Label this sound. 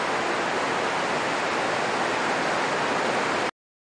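rain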